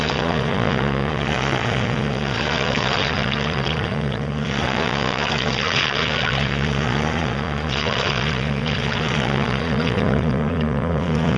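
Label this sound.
lake waves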